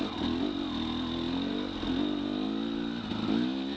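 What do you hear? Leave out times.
The two-stroke single-cylinder engine of a 2018 Husqvarna TX300 dirt bike under way, its pitch rising and falling with constant throttle changes. Brief knocks and clatter come from the bike over rough ground.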